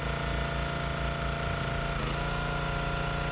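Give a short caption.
Gas engine of a Performance Built hydraulic log splitter running steadily. Its note shifts briefly a few times as the ram is worked through logs.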